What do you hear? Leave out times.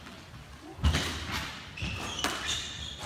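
Squash rally.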